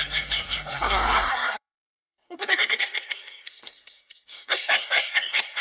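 Laughter in rapid ha-ha pulses. It breaks off for a moment about one and a half seconds in and starts again, then continues in bursts.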